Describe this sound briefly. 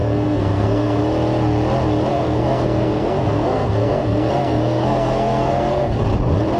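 Dirt late model racecar's GM 602 crate small-block V8 at racing speed, heard from inside the cockpit.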